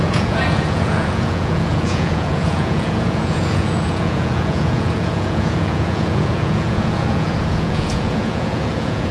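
Steady low rumble of a conference hall's room noise, with faint audience murmur and a few small knocks.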